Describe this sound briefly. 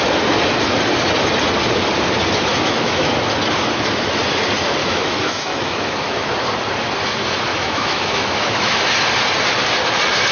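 Long freight train rolling past at close range, its cars clicking in a steady rhythm over the rail joints.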